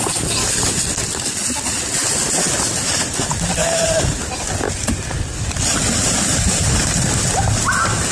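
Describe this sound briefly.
Flock of ewes and lambs on the move, with a few short sheep bleats over a steady high hiss.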